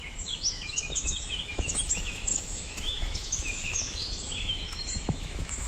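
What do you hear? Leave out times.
Many small songbirds chirping and singing in a forest, calls overlapping throughout. Footsteps on a path give scattered soft knocks underneath, over a low rumble of outdoor ambience.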